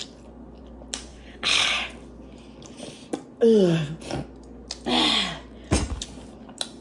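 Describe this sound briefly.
A woman coughing and clearing her throat.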